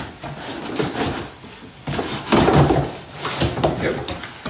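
Cardboard packaging scraping and rustling as a cardboard insert is pulled up out of its box, with knocks against the box; the loudest bout comes about two and a half seconds in.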